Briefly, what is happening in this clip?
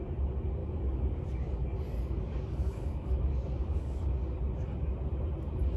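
Steady rumble of an Odakyu 60000-series MSE limited express, heard from inside the carriage as it runs at speed through an underground station and on into the tunnel.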